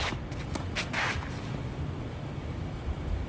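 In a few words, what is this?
tennis racket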